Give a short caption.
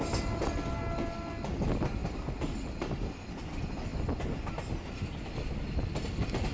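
Pakistan Railways passenger train running at speed, heard from an open coach window: a steady rumble with the clickety-clack of wheels over rail joints.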